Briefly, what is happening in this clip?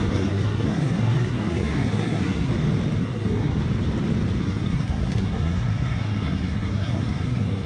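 Electric airport train (a KAI Commuter electric multiple unit) rolling past close by: a steady rumble of wheels on the rails.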